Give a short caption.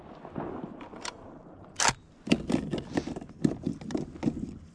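Shotgun shots fired from a kayak at diving ducks.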